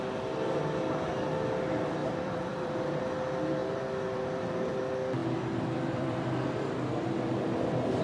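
A vehicle running steadily with a mechanical hum of several held tones, which shift lower about five seconds in.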